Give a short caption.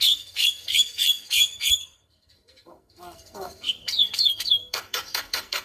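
Male Javan myna singing: two single notes.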